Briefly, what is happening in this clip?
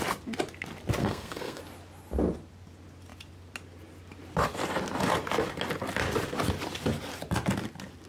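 Cardboard shipping box being opened by hand: packing tape tearing and cardboard flaps and packing crinkling and rustling in irregular bursts.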